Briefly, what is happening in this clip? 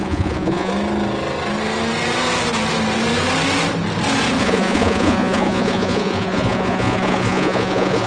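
A car engine revving hard under acceleration.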